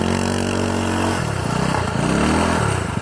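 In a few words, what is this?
scooter engine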